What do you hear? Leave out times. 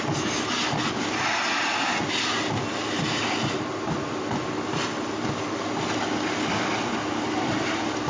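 Fire hose stream spraying onto a burning pickup truck: a steady rushing hiss with louder bursts of spray and steam, over a steady low engine drone.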